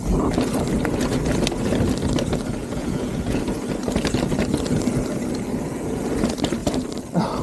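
Mountain bike descending a dirt trail at speed: tyres rolling over dirt and gravel, with scattered rattles and knocks from the bike over a heavy low rumble.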